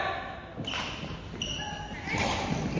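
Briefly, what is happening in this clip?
Badminton rally in a large gym hall.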